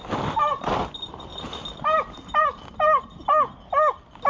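Hunting dog yelping in a run of short calls, each falling in pitch, coming about twice a second through the second half. There are two short crackles near the start.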